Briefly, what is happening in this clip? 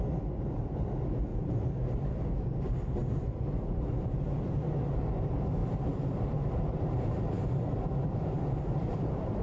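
Refurbished Keio 8000 series electric train running, heard from inside the passenger car: a steady, unbroken rumble of wheels on rail and running gear.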